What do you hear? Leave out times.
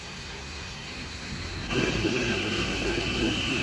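Power drill driving a screw through a clear corrugated plastic roof panel into the wood beneath.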